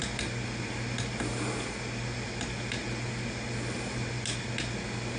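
Tactile push-buttons on an Anet A8 3D printer's LCD control panel clicking, about eight short sharp clicks, mostly in quick pairs, as its menu is stepped through. A steady low hum runs underneath.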